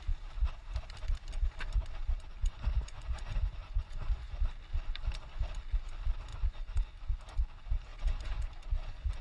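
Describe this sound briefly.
Mountain bike rattling and knocking over rough trail, with a constant low rumble of wind buffeting the microphone.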